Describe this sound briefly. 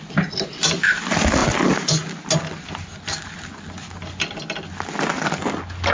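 Workshop handling noises.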